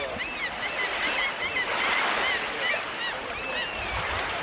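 A flock of birds calling over and over in short, quick, arched calls, over the steady wash of small waves on the shore.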